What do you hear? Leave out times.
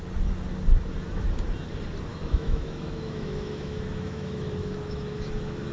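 Kubota M6040 tractor's diesel engine running steadily as it pulls a loaded trailer through mud: an even drone with a slightly wavering pitch over an uneven low rumble.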